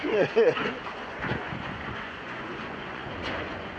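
A short laugh in the first second, then a steady, even rushing noise.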